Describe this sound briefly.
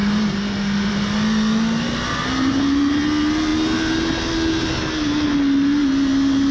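Motorcycle engine heard from on board while riding, over wind and road noise.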